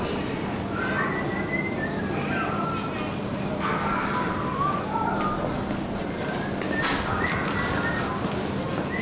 Rue du Four Becard, Saint-Denis, France - Rue du Four Becard
This recording is one of a series of recording, mapping the changing soundscape around St Denis (Recorded with the on-board microphones of a Tascam DR-40).